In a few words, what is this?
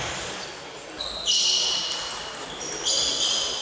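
table tennis ball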